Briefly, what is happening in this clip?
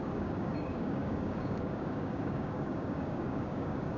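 Steady road and running noise heard from inside a moving car pacing a freight train led by an EMD SD40-2 diesel locomotive.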